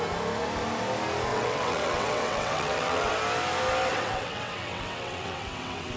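Full bolt-on 2014 Ford F-150 at wide-open throttle on a DynoJet chassis dyno, the engine's pitch rising steadily as it pulls through the run. A little over four seconds in the throttle is released and the engine note falls away as the rollers coast down.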